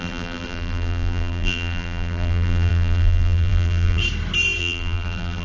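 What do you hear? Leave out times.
Street traffic.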